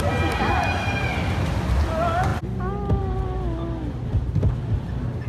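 Spectators shouting and cheering over splashing water in an echoing indoor pool hall during a swimming race. About two seconds in, this cuts off suddenly to a quieter room where a single voice calls out one long, wavering note.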